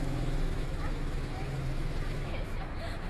Jilin Rd., Taipei City - Walking on the road
Walking on the road, from Dehui St. to Nong'an St., A variety of restaurants and shops, Pedestrian, Traffic Sound, Motorcycle sound
Binaural recordings, ( Proposal to turn up the volume )
Zoom H4n+ Soundman OKM II
15 February, 17:46